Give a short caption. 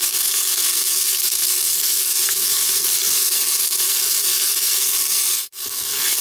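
Chopped red onions frying in a steel pot.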